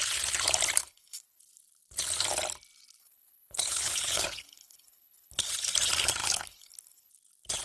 Sound effects > Objects / House appliances
Water Pour In Metal Bowl
Water pouring from a plastic watering can into a metal bowl. Recorded with Rode NTG5.
bowl, liquid, pour, pouring, water